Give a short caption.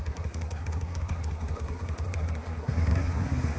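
Harley-Davidson motorcycle's V-twin engine running steadily.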